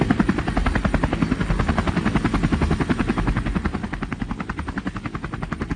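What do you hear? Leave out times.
Helicopter in flight, its rotor blades beating in a fast, steady rhythm.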